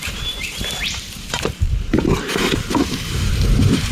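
A sharp knock about one and a half seconds in, followed by several lighter clicks and taps, from camp cooking gear being handled at the pan over the fire.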